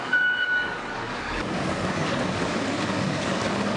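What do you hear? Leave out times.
Diesel wheel loader running hard as it works demolition rubble, a dense steady engine noise with a high whine that rises and falls.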